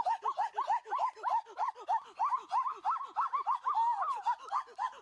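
A person's voice making a rapid run of short cries, each rising and falling in pitch, about four or five a second, like excited snickering.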